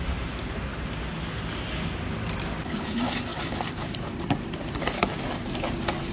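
A thin stream of vinegar poured into a bowl of spices, then a silicone spatula stirring the wet spice paste, scraping with a few light taps against the bowl.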